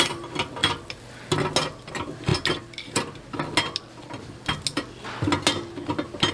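Cast-iron bungeoppang molds clanking and clicking as they are handled and worked with a metal pick, with many sharp metallic knocks over a low steady hum.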